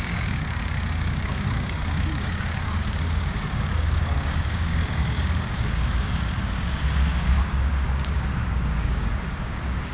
winter day ambience on CAU campus
students walking by leaving the mensa on a winter day in 2010.